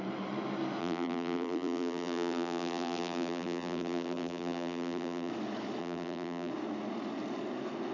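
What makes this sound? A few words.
race cars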